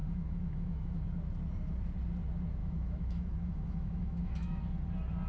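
Ferry's engines running under way, a steady low hum heard from the open stern deck.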